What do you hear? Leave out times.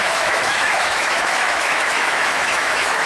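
Audience applauding: a loud, dense clatter of many hands clapping, steady throughout.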